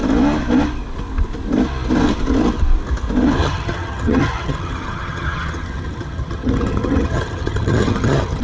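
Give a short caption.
Dirt bike engine revving up and easing off again and again as it is ridden over a rough trail, with clattering knocks from the bike over bumps. Heard close up from a camera mounted on the bike.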